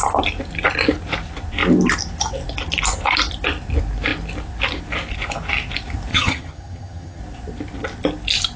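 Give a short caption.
Close-miked chewing of a soft mouthful of white rice and salted pollock roe.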